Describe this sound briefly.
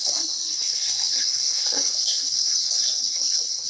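Leaves frying in mustard oil in a steel kadai: a steady high sizzle as they are fried crisp, with a steel spatula scraping and tapping against the pan now and then as they are stirred.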